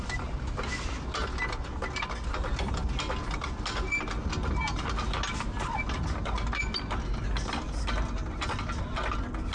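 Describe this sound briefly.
Hydraulic trolley jack being pumped by its long handle to raise it: a run of irregular clicks and clanks from the pump strokes, over a low rumble.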